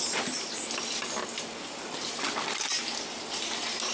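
Small tools and parts being handled during a repair: scattered light clicks and taps, with a short run of sharper clicks about two and a half seconds in.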